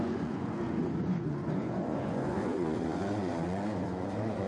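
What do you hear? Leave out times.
Two 250cc four-stroke motocross bikes, a Husqvarna and a Yamaha, racing close together through a corner.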